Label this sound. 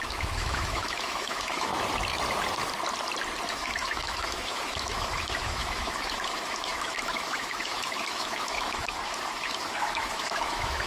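ambient noise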